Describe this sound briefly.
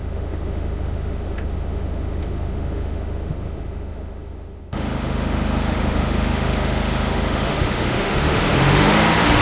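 BMW 220d's four-cylinder turbodiesel: first a steady low hum.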